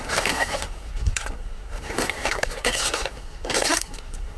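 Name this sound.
gear handling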